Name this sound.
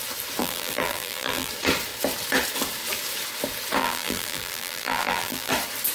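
spoon stirring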